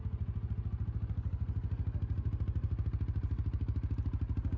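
CFMoto CForce 500 ATV's single-cylinder engine idling, a steady, even putter of about ten beats a second.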